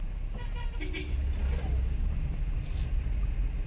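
Steady low rumble of a car's engine and road noise heard inside the cabin of the running vehicle, with faint voices in the background.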